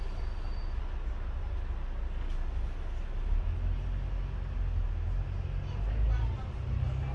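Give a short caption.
Interior of a double-decker bus on the move, heard from the upper deck: a continuous low engine and road rumble that swells and eases a little as the bus drives on.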